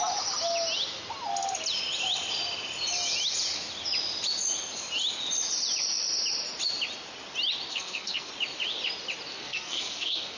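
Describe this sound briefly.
Several songbirds chirping and calling, with short, sharp, repeated high notes throughout.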